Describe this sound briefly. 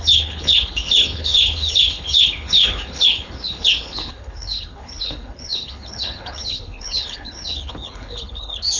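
Baby chicks peeping.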